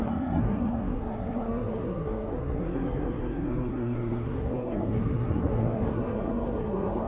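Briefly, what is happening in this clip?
Motorcycle engine under way on a winding road.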